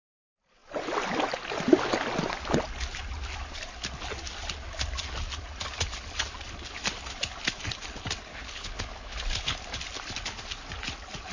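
Water rushing and splashing. It starts suddenly about a second in with a gush, then runs on as a steady splashing with many small crackling droplets.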